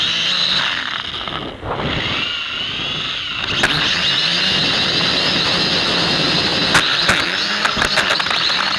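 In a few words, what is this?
drone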